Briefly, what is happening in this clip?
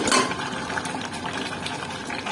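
Metal ladle stirring mutton curry in an open pressure cooker, scraping and clinking against the pot a few times.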